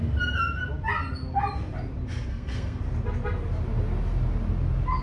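A dog yipping and whining in short, high calls, several in the first two seconds and again near the end, over a steady low hum.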